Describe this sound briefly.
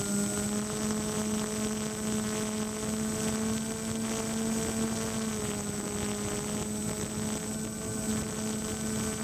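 The twin electric motors of an RC plane, spinning 10×6 propellers, drone steadily as heard from the camera mounted between them.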